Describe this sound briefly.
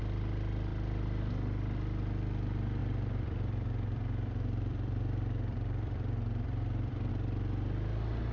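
ATV engine running steadily under load while it tows a heavy chained tree limb.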